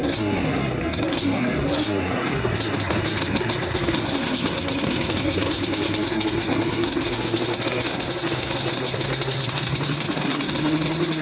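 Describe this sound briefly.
2005 Yamaha Banshee's twin-cylinder two-stroke engine revving on its freshly rebuilt carbs, which the owner thinks are running real lean. A few throttle blips die away.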